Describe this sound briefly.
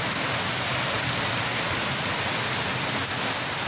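Heavy rain falling steadily onto waterlogged bare earth and puddles, an even, unbroken wash of sound.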